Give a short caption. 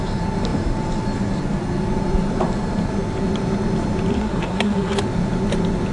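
Steady machine hum from running laboratory equipment.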